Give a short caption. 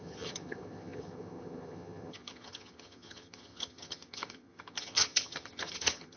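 Kitchen cooking sounds.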